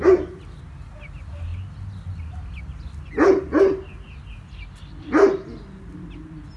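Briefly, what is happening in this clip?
Animal calls.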